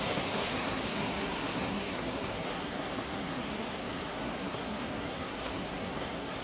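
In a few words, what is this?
waterfall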